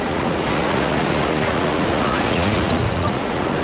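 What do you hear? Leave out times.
Ocean surf breaking and churning in white water around a surfboard, a steady rushing wash.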